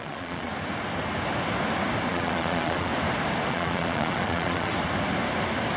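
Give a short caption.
Creek water pouring over small cascades and a low waterfall: a steady rush of falling water.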